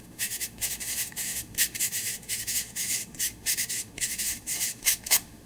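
Pencil writing on paper: a quick run of short scratchy strokes, stopping about five seconds in.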